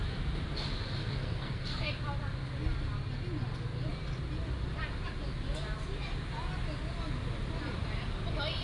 Zhongzheng Rd., Shengang Township - in the park
in the park, Traffic sound, Children's play area
Shengang Township, Changhua County, Taiwan, February 2017